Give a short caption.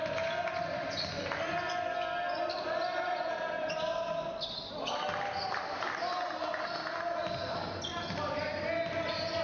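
A basketball bouncing on a hardwood court during play, with voices ringing through a large hall.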